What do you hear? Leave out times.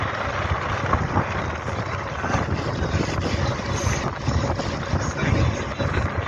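Steady low rumble of a tour boat's engine under way, mixed with wind and water noise on the microphone.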